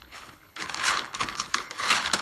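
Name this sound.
clay pebbles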